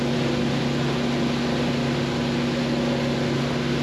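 Large outboard motor running steadily at cruising speed with the boat on plane: an even engine hum over a constant rush of wind and water.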